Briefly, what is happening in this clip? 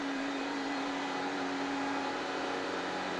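ARES 100 home-type two-phase olive oil decanter centrifuge running steadily while processing olives.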